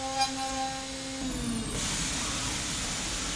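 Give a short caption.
Hermle C400 five-axis CNC machining centre milling 6082 aluminium dry with carbide end mills.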